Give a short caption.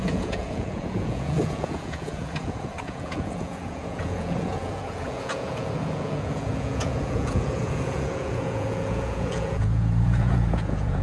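Jeep Wrangler engines running at low crawling speed as the Jeeps climb over slickrock, with a few sharp clicks scattered through.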